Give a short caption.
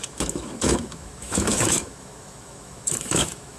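Spare plastic computer fans and their wires clattering and rustling as a hand rummages through a cardboard box of them, in irregular bursts of clicks and knocks with short pauses.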